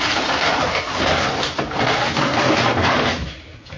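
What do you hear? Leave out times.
Kitchen handling noise.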